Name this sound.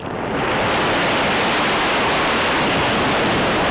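wind noise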